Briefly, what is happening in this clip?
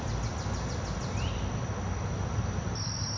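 Crickets trilling in a steady, continuous high-pitched chorus, shifting slightly in pitch and level a few times, over a low hum of distant traffic.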